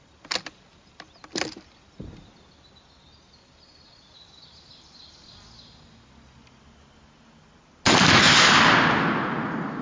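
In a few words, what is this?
rifle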